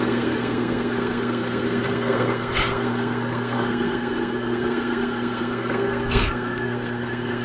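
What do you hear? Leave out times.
Drill press running steadily as its bit cuts through the steel fasteners holding the kickstart gear onto a motorcycle clutch basket. A few sharp clicks stand out over the steady hum.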